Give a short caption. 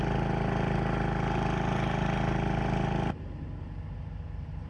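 Diesel engines of heavy eight-wheeled missile launcher trucks running, a steady deep engine drone that shifts in pitch and loudness at each change of shot.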